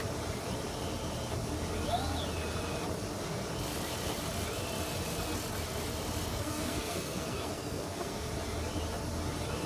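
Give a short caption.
Tiara 2700 Open's engine running steadily at trolling speed, a constant low hum.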